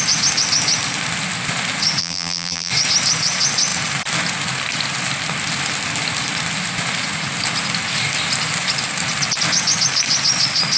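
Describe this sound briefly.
Brown-throated sunbird (kolibri kelapa) giving its 'wiceh' call.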